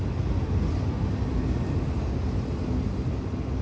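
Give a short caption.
Autorack freight cars rolling past: a steady rumble of steel wheels on the rails.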